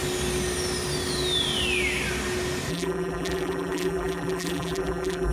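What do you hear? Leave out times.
CIMTECH automatic-tool-change CNC router running with a steady hum and machine noise.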